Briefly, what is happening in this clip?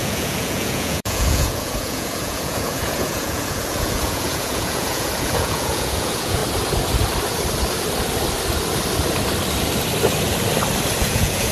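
A small mountain river rushing, a steady hiss of flowing water.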